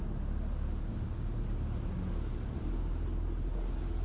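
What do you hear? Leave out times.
Sightseeing ship's engine running with a steady low drone, under a wash of rushing water and wind.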